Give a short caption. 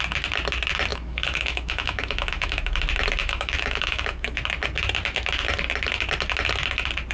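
Fast typing on a QK65 mechanical keyboard with Gateron Cream Soda linear switches, an FR4 plate and PBT Cherry-profile keycaps, gasket-mounted, fully foamed and tape-modded: a dense run of keystrokes with a few brief pauses.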